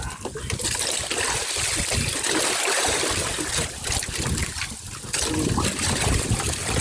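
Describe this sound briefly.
Wind on the microphone and sea water against the hull of a small outrigger boat, with scattered sharp knocks and clicks as a fishing handline is hauled in over the side.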